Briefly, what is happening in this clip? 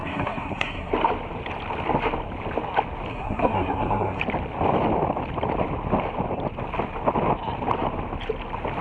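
Water rushing and splashing against a sailing dinghy's bow as it planes along, with irregular surges of spray breaking over the bow.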